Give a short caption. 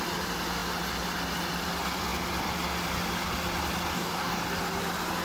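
Ground-level splash fountain, its water jet gushing up through a metal floor grate with a steady rushing splash; a steady low hum runs beneath it.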